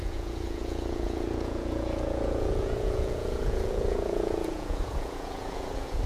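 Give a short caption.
Wind rumbling on the microphone.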